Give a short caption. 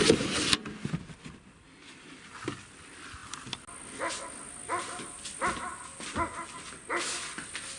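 A Nissan Terrano's door being handled and opened.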